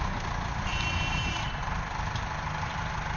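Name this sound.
backhoe engine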